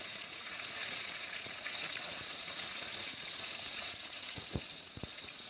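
Turmeric-and-salt-coated rohu fish pieces sizzling as they go into hot mustard oil in a steel kadai: a steady high hiss with small crackles. Two light knocks about four and a half seconds in.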